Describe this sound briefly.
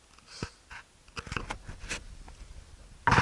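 Handling noise from a camera being fitted and adjusted on a car dashboard.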